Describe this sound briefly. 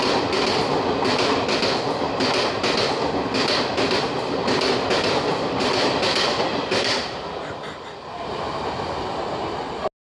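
Passenger coaches of the Mumbai CST–Nagpur Duronto Express passing through at speed, their wheels clattering over the rail joints in a fast, even clickety-clack over a steady rumble.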